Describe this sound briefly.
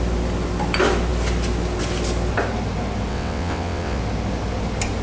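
A few metallic clinks and knocks of engine parts being handled.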